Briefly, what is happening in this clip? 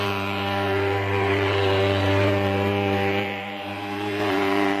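Swingfog thermal fogger's pulse-jet engine running, a loud, steady buzzing drone as it puffs out insecticide fog.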